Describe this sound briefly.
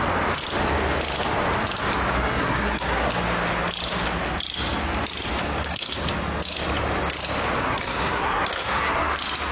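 Ratchet head of a torque wrench clicking in many quick, repeated strokes as it tightens the connecting-rod big-end nuts of a Toyota 5L engine. This is the initial torque stage, before the nuts are turned through a further 90 degrees.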